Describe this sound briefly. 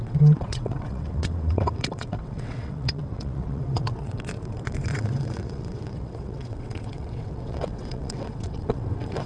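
A person biting into and chewing a Korean corn dog close to a clip-on microphone: many small crunches of the crispy fried batter over steady chewing of the mozzarella and beef hot dog filling.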